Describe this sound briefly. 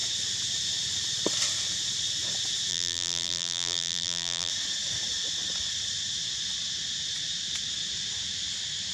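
Steady high-pitched insect chorus buzzing without a break, with a few faint clicks and rustles.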